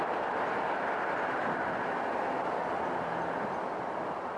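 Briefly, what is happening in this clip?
A train running away along the line, its wheel-on-rail noise fading steadily.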